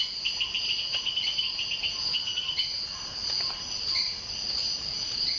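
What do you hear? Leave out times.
Insects, cricket-like, singing: a steady high-pitched trill throughout.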